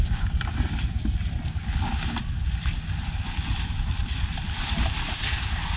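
Wind rumbling on the microphone, with tall grass rustling and swishing as someone walks through it; the rustling grows louder near the end.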